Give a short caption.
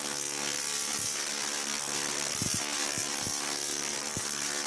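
Large DRSSTC (dual resonant solid state Tesla coil) running.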